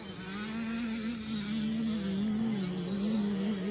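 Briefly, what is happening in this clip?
Several motocross dirt bike engines revving as the bikes race around the track, their pitch rising and falling as the riders throttle through the corners.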